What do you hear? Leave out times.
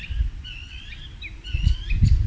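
Several woodland birds singing and calling at dusk, a dense run of short chirps and twittering phrases, over a steady low rumble.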